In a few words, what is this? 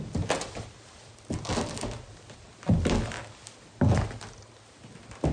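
footsteps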